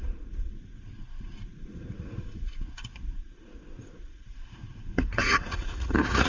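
Wind buffeting the microphone: an uneven low rumble with a few light clicks, growing louder and rushing in the last second and a half.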